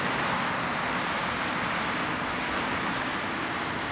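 Steady noise of road traffic passing, an even wash with no single vehicle standing out.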